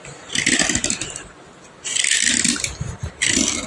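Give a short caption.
Dry slate pencils being scraped by hand.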